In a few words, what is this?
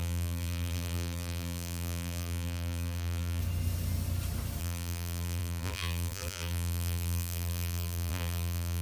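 dishes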